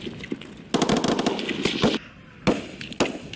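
Small-arms gunfire: a few single shots, then a rapid run of overlapping shots for about a second, then more single shots toward the end.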